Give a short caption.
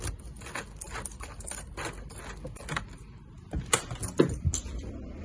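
A bunch of keys jangling on a key ring as a front-door lock is unlocked.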